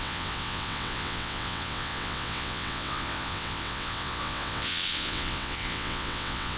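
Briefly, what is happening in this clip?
High-frequency PVC welding machine.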